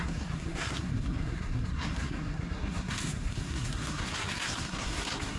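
A small engine running steadily, with water splashing and sloshing at intervals of about a second.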